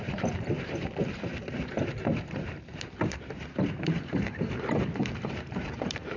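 Footsteps on wooden stair treads: uneven thuds and knocks of shoes on the wooden steps, over a steady rushing noise.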